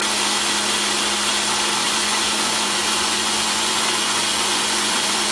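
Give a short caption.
Personal bullet-style blender running at full speed, blending a smoothie in its inverted cup.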